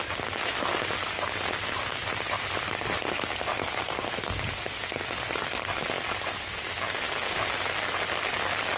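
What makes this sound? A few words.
rain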